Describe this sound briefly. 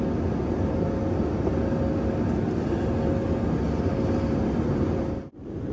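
Jet airliner cabin noise during the climb, an even rushing sound of engines and airflow heard from a window seat.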